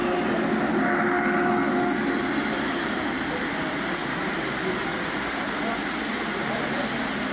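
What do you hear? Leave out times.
Three-rail O gauge model trains running on the layout: a steady rumble of wheels on the track.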